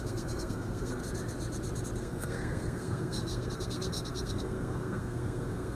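Felt-tip marker scribbling quickly back and forth on the edge of a sticker, faint scratchy strokes several a second. There are two runs of strokes, the second starting about three seconds in.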